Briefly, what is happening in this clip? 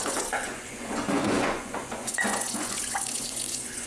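Kitchen tap running water into a half-cup measuring cup, with a few knocks of the cup.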